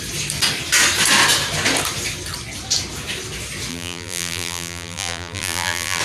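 Wet slurping and licking sounds of children eating ice cream cones, coming in short irregular bursts. The loudest bursts fall about half a second in and again near the end.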